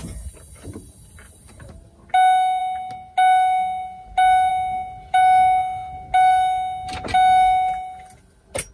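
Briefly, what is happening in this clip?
Ford Explorer instrument-cluster warning chimes.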